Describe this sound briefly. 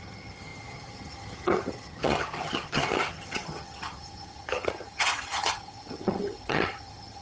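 An irregular series of sharp knocks and longer scraping noises over a faint steady hum.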